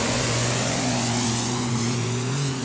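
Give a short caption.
Turbocharged diesel engine of a Superstock pulling tractor running at full throttle under the load of the sled.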